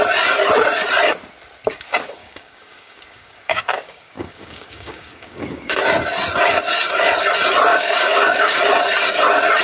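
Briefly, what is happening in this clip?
A metal ladle stirring and scraping bubbling caramel sugar syrup in a wok.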